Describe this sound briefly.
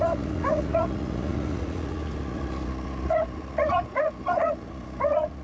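Beagles baying on a rabbit's scent trail.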